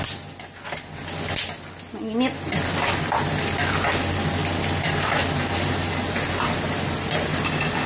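Peanuts being stirred in a speckled nonstick frying pan on the stove: a utensil scraping through the nuts as they rattle against the pan, with two sharper knocks on the pan about half a second and one and a half seconds in.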